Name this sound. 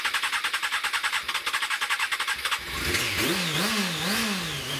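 motorcycle engine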